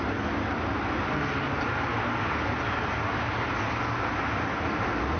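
Steady rumble of car engines running, with traffic noise and no break or change.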